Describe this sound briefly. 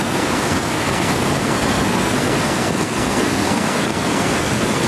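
Rhine Falls, a large river waterfall, rushing: a loud, steady wash of white-water noise.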